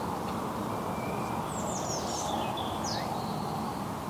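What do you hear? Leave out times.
Steady outdoor wind rumble.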